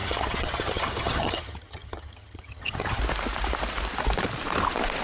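Rain pattering on a rain jacket and camping gear, a dense run of small clicks and crackles, mixed with rustling and knocks as gear is handled; a short quieter lull comes about one and a half seconds in, and heavier handling knocks and rumble follow about a second later.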